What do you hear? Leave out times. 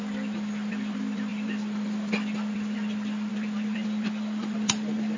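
A steady low hum.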